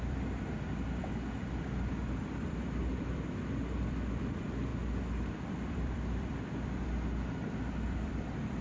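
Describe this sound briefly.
Steady hum and hiss of a room of running aquarium tanks, with their pumps, filtration and air handling going, and a low rumble that wavers slightly.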